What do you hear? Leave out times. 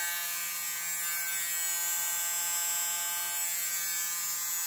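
Small handheld electric mini blower running steadily: a small motor's high whine, blowing air over wet acrylic paint.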